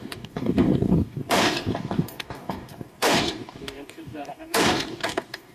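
Colt LE6920 AR-15 carbine with a muzzle brake, firing single aimed shots: four loud cracks spaced about one and a half to two seconds apart, and a fifth at the very end. Fainter knocks follow between the shots.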